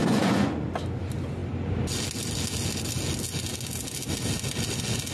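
Stick-welding arc crackling steadily as an electrode is run on a steel bracket, starting suddenly about two seconds in after a brief louder noise at the start.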